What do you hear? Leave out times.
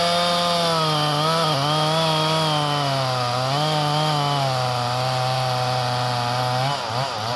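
Husqvarna chainsaw cutting through a large tualang log, its two-stroke engine running at full throttle with the pitch sagging and recovering as the chain bogs in the wood.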